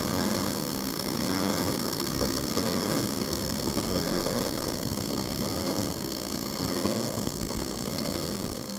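MIG welding arc burning steadily, a continuous crackling buzz that fades out near the end.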